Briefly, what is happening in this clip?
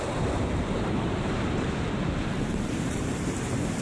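Whitewater rapids and a small waterfall rushing, heard close by from a kayak.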